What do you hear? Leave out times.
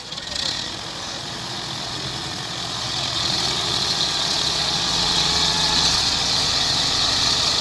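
Fiat 640 tractor's diesel engine working under load as its front blade pushes sand.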